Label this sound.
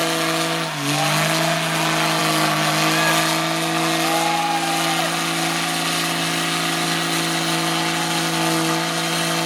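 mud truck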